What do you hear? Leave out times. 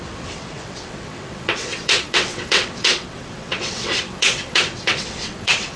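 Chalk tapping and scratching on a blackboard as figures are written: sharp little clicks in short runs, with brief pauses between.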